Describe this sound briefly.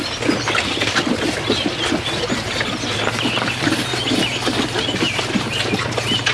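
Calves jostling at a feeder, with scattered small knocks and shuffling, and birds chirping in the background.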